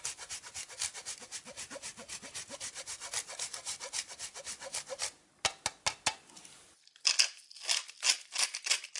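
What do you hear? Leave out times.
A block of hard cheese is grated on a fine stainless-steel rasp grater in a steady rhythm of rapid scraping strokes.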